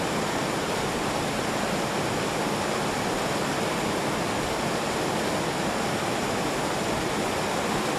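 Steady, even rush of flowing water, a constant noise with no single events in it.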